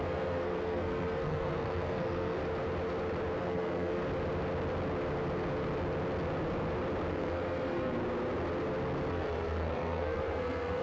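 WLtoys V222 quadcopter's four small electric motors and propellers whining steadily in flight, heard close up from the onboard camera. The pitch sags a little about seven and a half seconds in, then rises again as the throttle changes.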